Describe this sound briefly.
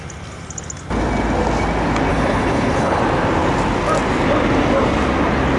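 Outdoor background noise.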